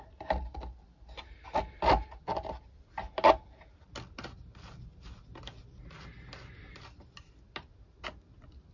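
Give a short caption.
Hard plastic parts being handled and fitted together.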